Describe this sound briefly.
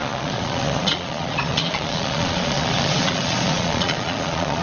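Chicken and onion sizzling in a steel wok while a metal spatula stirs and scrapes them, with frequent sharp clicks of the spatula against the wok. A steady low hum runs underneath.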